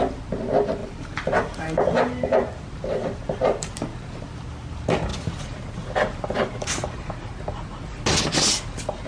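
Marker pen drawing on paper laid on a table: irregular short scratchy strokes and small taps, with a louder, longer rasp about a second before the end.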